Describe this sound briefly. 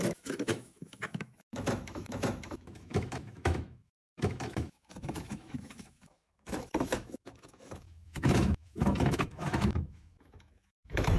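A run of household handling sounds: many short knocks, clicks and thunks of objects being handled and set down.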